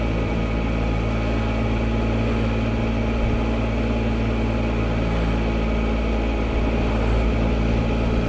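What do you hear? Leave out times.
Triumph Explorer motorcycle's three-cylinder engine running at steady revs while cruising, over low wind and road rumble. The engine note holds steady with no change in pitch or level.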